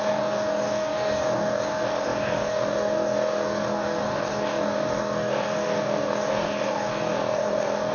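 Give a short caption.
Toyota Innova engine running steadily at idle, with a constant hum, during a carbon-cleaning treatment.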